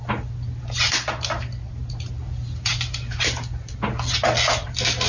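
Irregular soft rustles and brief clicks of hair being worked through a flat iron and round brush, over a steady low hum.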